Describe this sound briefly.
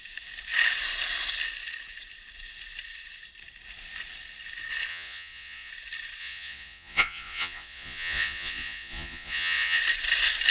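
Skis scraping and hissing over packed, groomed snow through a run of turns.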